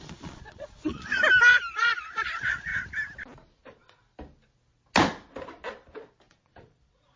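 A high, wavering, honk-like squeal lasting about two seconds. Then come two sharp pops about two seconds apart: balloons bursting.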